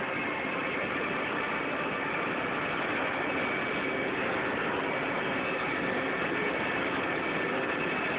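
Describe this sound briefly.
ÖBB class 1116 Taurus electric locomotive approaching and passing close by at speed with its train.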